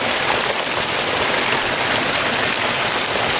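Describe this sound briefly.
Hot oil sizzling and bubbling in a large wok as food deep-fries, a dense steady hiss.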